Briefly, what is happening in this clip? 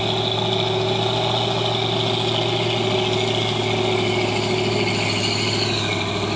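Heavy dump truck's diesel engine labouring at low revs up a steep grade, a steady drone that grows louder as the truck draws near.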